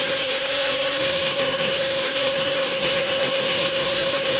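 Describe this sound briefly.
Stick-welding arc on a 2.5 mm 7018 low-hydrogen electrode (ESAB OK 48.00) running an open root pass, burning with a steady hiss over a constant hum.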